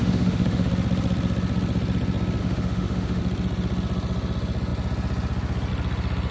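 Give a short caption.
A working machine's engine running steadily.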